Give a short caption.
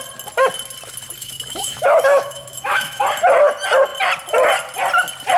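A pack of beagles baying on a rabbit's trail.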